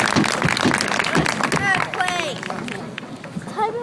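Stadium audience clapping, loud at first and dying away after about two seconds, with a few spectators' voices calling out as the applause fades.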